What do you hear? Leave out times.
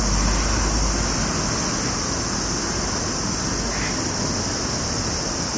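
A steady, high-pitched chorus of cicadas drones without a break, over a faint background hum of the surroundings.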